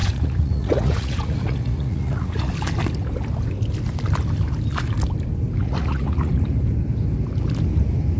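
Bare feet wading through shallow floodwater and wet grass: irregular splashes and swishes of stems, over a steady low rumble.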